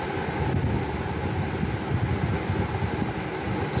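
Steady rushing background noise, like a running fan, with uneven low rumbles; near the end, a few faint crinkles of a foil chocolate wrapper being unwrapped.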